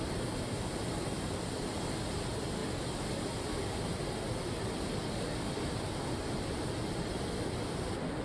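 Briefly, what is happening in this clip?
Steady rushing air noise of a robotic car paint booth's ventilation, with no distinct machine rhythm.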